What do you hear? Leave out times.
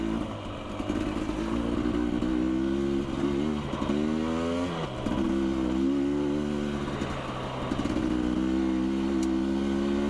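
2021 Husqvarna TE250i's two-stroke single-cylinder engine being ridden hard, its pitch climbing and dropping over and over with the throttle.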